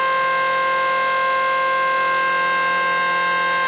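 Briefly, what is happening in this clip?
Old rusty electric motor-driven rotor siren sounding a steady, loud wail.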